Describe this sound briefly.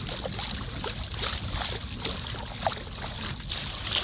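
Small boat's outboard motor running steadily under way, with water rushing along the hull and wind on the microphone.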